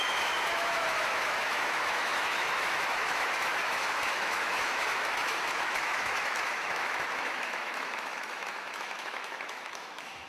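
Audience applauding steadily, then dying away over the last few seconds.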